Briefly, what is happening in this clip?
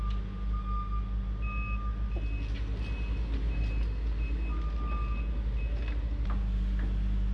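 Tracked excavator's diesel engine running steadily under digging work, with its alarm sounding in runs of short, high, evenly spaced beeps.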